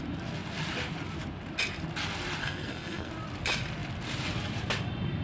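A few sharp, isolated clicks as the aluminium pressure cooker holding dry popcorn kernels in oil is handled, over a steady low hum. The oil is not yet hot, so there is no sizzling or popping.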